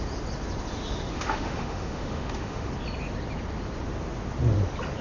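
Steady wind rumble on the microphone, with a few faint bird chirps over it and a short low vocal grunt near the end.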